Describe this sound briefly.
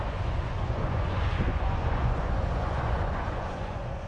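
Loud, steady rushing noise of skiing fast down a groomed run past running snowmaking guns: wind buffeting the action camera's microphone blends with the jet-like hiss of the snow guns.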